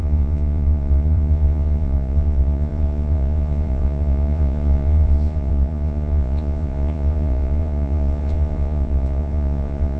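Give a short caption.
Cabin noise inside a Bombardier CRJ900 taxiing: its rear-mounted GE CF34 turbofans at low taxi power give a steady low rumble with a steady whine over it.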